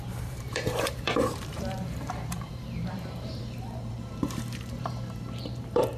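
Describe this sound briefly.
A wooden spoon scooping filling from an aluminium pot and spreading it over batter in a foil tray. A handful of sharp knocks and clinks of the spoon against the pot and tray are scattered through, with soft scraping between them.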